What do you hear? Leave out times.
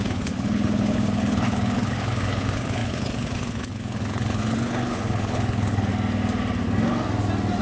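Terralander 800 quad bike's engine running at low trail speed, its revs rising and falling over and over as it picks its way along a muddy track, with other ATV engines close by.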